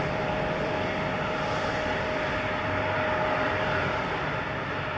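Jet airliner engines running: a steady noise with a steady whine on top.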